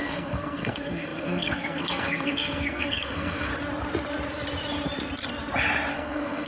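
A honeybee buzzing steadily around the food, against a steady high insect drone, with a few sharp clicks and a short scrape of a spoon on a metal plate about five and a half seconds in.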